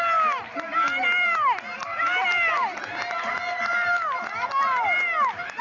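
Spectators shouting and cheering runners on in high-pitched voices: a string of drawn-out calls, each rising and falling in pitch, about one or two a second and overlapping.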